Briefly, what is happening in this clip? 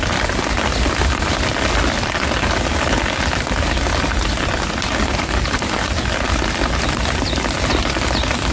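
Steady rain falling, an even hiss dotted with many small drop ticks and a couple of sharper ones.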